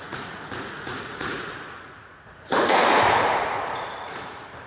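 A few light taps, then one loud smack about halfway through that rings on in the walled squash court for over a second.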